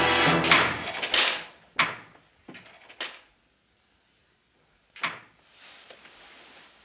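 Orchestral score dies away about half a second in. A handful of sharp knocks and clicks follow over the next few seconds, with one more about four and a half seconds in.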